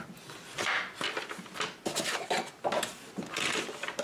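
A wooden box lid with metal hinge hardware (mending plates and wing nuts) being handled and moved, making an irregular string of light knocks, clicks and rubs.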